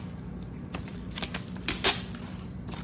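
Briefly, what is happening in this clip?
Clear plastic wrapping crinkling and rustling as wrapped items are handled and lifted out of a cardboard box.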